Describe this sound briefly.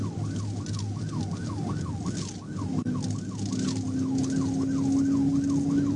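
Police cruiser's siren sounding in a fast, repeating up-and-down yelp during a high-speed pursuit. It is heard from inside the car over steady engine and road noise.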